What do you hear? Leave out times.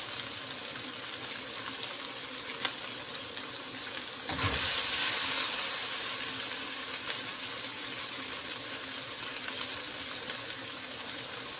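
Diced chicken sizzling and being stirred in a wok under a butane torch flame, seared for smoky wok flavour.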